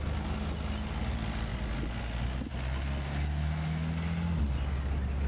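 An old camper van's engine runs as the van drives past over cobblestones, with a dense rumble of tyres on the stones. Its engine note climbs steadily for a couple of seconds and then falls back near the end.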